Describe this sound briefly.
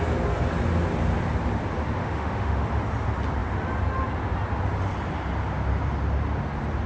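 Urban street ambience: a steady low rumble of road traffic.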